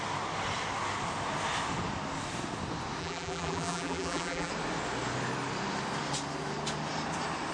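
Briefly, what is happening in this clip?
Steady distant road traffic noise: an even wash of tyres and engines.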